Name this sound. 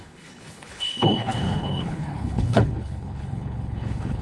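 outboard motor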